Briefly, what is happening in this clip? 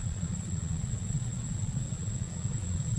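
Outdoor ambience: a steady low rumble with a continuous thin, high-pitched insect drone over it, and a faint click or two.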